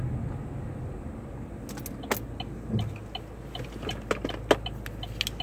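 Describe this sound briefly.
A car's low rumble fading as it slows and pulls over.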